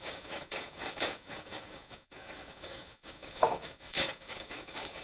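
Hands pinching kneaded samosa dough into balls in a glass bowl: a few light clicks and taps, the loudest about four seconds in, with near quiet between.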